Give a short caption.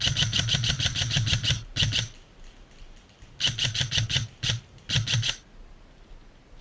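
Airsoft electric gun firing in full-auto bursts.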